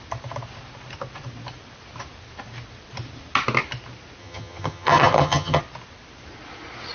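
Toshiba 2.5-inch laptop hard disk in its metal caddy clicking and rattling against the notebook chassis as it is slid out of its bay and lifted free. Scattered light clicks build to a quick clatter of taps about four and a half seconds in.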